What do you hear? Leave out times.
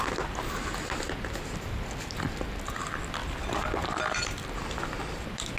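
A person chewing lahmacun, the thin Turkish meat-topped flatbread, close to the microphone, with scattered crisp, crunchy bites. A steady low hiss runs underneath.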